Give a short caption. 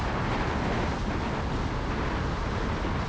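Wind buffeting the microphone on a moving car, over a steady rush of tyre and road noise.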